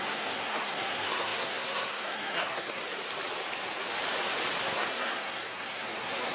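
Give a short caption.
Shallow water at the shoreline splashing and churning steadily, thick with a dense school of baitfish thrashing at the surface as feeding bluefish drive them in, along with small waves washing on the sand.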